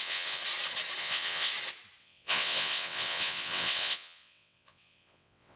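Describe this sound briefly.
Compressed-air blow gun hissing in two blasts.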